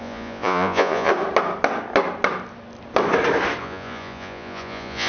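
Rubber mallet striking a piece of white PVC (vinyl) fence post: about seven quick, sharp knocks in a row, then the hollow vinyl post rubbing and bumping as it is lifted, with one more knock near the end.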